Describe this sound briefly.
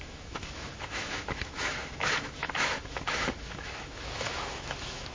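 Handling noise from a handheld camera in a car cabin: scattered rustles and soft knocks.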